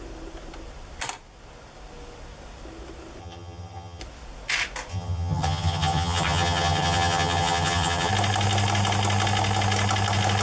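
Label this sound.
sewing machine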